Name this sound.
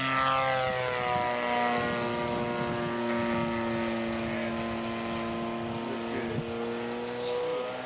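RC plane engine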